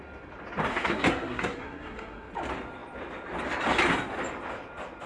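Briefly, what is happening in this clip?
Freight train cars rolling past with wheels clattering over the rail joints, broken by repeated loud bangs and clunks at irregular intervals as the couplers' slack runs in and out between the cars.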